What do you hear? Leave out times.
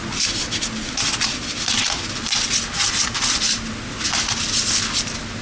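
Hands handling the Circuit Maze game's pieces and packaging.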